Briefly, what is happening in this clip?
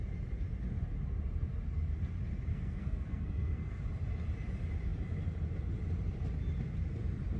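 Freight hopper wagons of a long train rolling past close by: a loud, steady rumble of steel wheels on the rails.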